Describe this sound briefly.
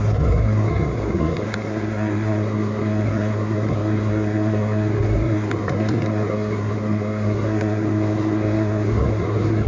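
A steady motor hum, with a low drone and a faint higher tone under it. Now and then come knocks and clicks as the cab jack's hydraulic pump is handled and put back together by hand.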